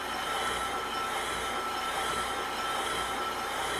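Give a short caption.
Atlas brake lathe turning a cast-iron brake rotor while its cutting bits machine the faces.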